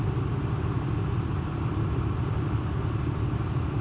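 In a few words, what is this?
motor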